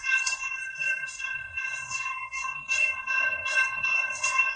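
Railroad grade-crossing warning bell ringing steadily, about two and a half strikes a second, each strike ringing on over the next. The crossing has been set off by a malfunction, with no train present.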